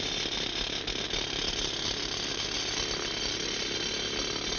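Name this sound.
construction machinery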